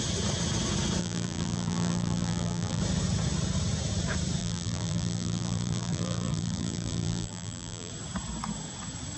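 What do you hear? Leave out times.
Steady high-pitched drone of insects.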